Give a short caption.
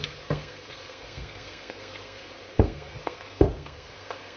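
Chopped onion and garlic sizzling and crackling in olive oil in a pot, with diced smoked bacon tipped in and stirred through with a spatula.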